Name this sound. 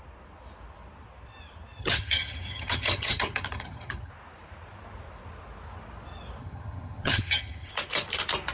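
rifle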